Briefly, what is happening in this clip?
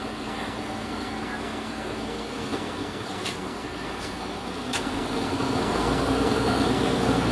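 Mercedes-Benz Citaro G C2 articulated bus's diesel engine idling at a standstill.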